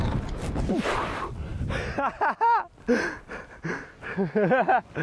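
Rustle and rumble on a body-worn microphone as a man moves about on foot, then his wordless voiced sounds: two short runs of rising-and-falling grunts or hums, about two and about four and a half seconds in.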